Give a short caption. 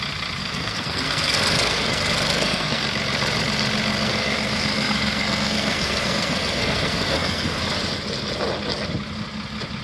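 1996 Fiat F140 4WD tractor's diesel engine running steadily, its note swelling now and then as it is driven.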